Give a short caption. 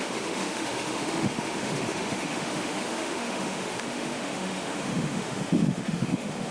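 A Toyota Tacoma pickup's engine running, left idling to warm up, under a steady haze of outdoor noise.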